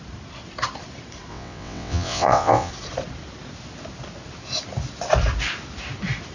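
A page of a large hardcover book is turned by hand: a paper swish and a soft slap about two and a half seconds in as the leaf flips over, then lighter rustling as a hand smooths the new page.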